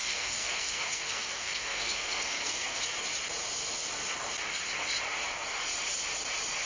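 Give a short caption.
Airbrush spraying opaque white paint.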